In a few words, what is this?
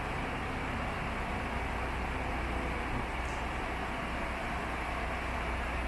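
truck engine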